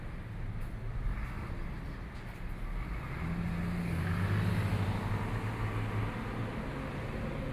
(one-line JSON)
{"title": "Taipei, Taiwan - Under the MRT track", "date": "2012-11-03 10:24:00", "latitude": "25.11", "longitude": "121.52", "altitude": "8", "timezone": "Asia/Taipei"}